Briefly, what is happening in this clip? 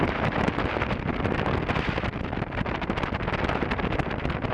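Riding noise from a KTM 950 Adventure on a gravel track: a steady rush of wind on the helmet-camera microphone mixed with engine and tyre noise, with many small ticks throughout.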